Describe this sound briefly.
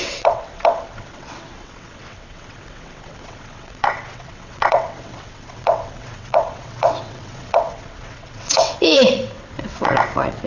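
Lichess chess-move sounds.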